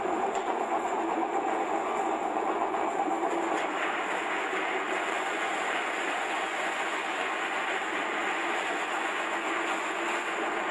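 Electric vegetable cutting machine running steadily while cutting potatoes into thin strips: a constant motor hum with a rattling, clattering noise from the cutter.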